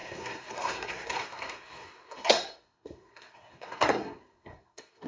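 Bosch BGS21X320 bagless canister vacuum's power cord reeling back into the cleaner: a rattling whirr for about two and a half seconds that ends in a sharp clack. A louder knock follows about a second and a half later, then a few light knocks as the cleaner is handled.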